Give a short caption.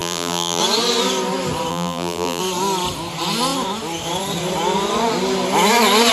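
Several 1/5-scale RC race trucks' small petrol engines racing, each revving up and easing off in pitch with the throttle and overlapping one another.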